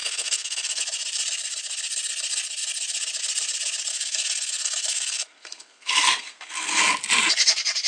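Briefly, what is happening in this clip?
Sandpaper rubbed by hand in rapid back-and-forth strokes on the steel head of a hatchet, scouring off old paint. The rubbing breaks off briefly a few times and starts again.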